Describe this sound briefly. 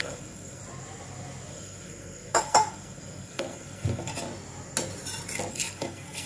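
Stainless steel ladle against a steel kadai.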